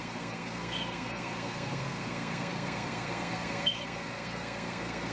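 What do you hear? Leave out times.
Haas OM-2 CNC mill cutting 4140 steel with a carbide end mill under flood coolant: a steady wash of spindle, cutting and coolant-spray noise.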